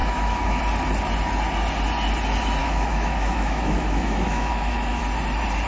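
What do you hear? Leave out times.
An ST44 (Soviet M62) diesel locomotive's two-stroke V12 engine working under load as it hauls a loaded freight train past, a deep pulsing rumble.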